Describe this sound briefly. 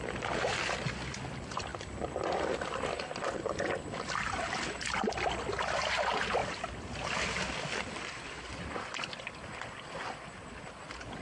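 Hands digging and groping through wet mud and shallow water among water hyacinth: irregular sloshing and squelching, with a few sharp snaps and knocks.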